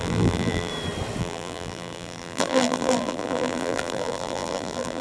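Electric motor of a Top-Flite Cessna 182 RC model whining faintly, its pitch sliding slowly down as it is throttled back on the landing approach. About two and a half seconds in comes a sudden rattle as the wheels touch down and roll on the tarmac.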